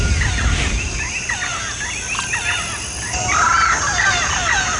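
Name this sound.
birds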